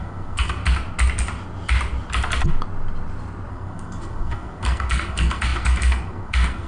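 Typing on a computer keyboard: quick keystrokes in two runs with a short pause between, entering a password and then confirming it. There is a heavier thump about two and a half seconds in.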